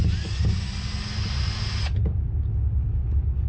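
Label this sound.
power drill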